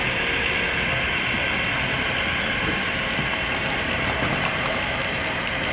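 Model trains running on a layout's track, a steady rolling noise without a break.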